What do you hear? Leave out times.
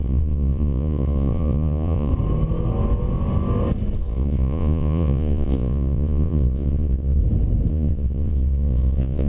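Subaru Forester 2.5XT's turbocharged flat-four heard from inside the cabin, running hard under acceleration. The engine note repeatedly rises in pitch, broken by short dips where the revs fall, as at gear changes or lifting off for corners.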